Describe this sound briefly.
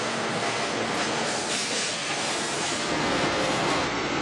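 Asahi AP-128L automatic die-cutting press running: a continuous mechanical clatter and rumble from the press and its suction sheet feeder.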